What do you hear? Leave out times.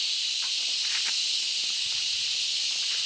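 A steady, high-pitched drone of cicadas in the surrounding vegetation, loud and unbroken. Under it come faint scattered crunches and ticks of footsteps on dry leaves and twigs.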